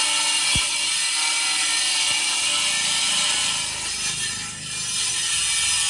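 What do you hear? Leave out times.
Electric angle grinder with a cutting disc slicing through a ceramic wall tile. After a few light knocks and clatter.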